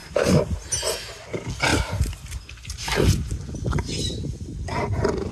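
Rottweiler growling low in several short rumbles spread over a few seconds.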